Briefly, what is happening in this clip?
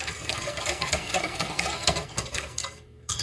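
Wire whisk beating a thin oil, soy and vinegar marinade in a stainless steel bowl: rapid swishing with the wires clicking and scraping against the metal.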